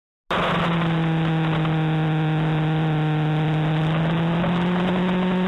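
Motorcycle engine heard through an onboard camera, very loud and distorted, holding steady revs through a corner, dipping slightly in pitch and then rising again near the end. It starts abruptly under half a second in and cuts off abruptly shortly before the end.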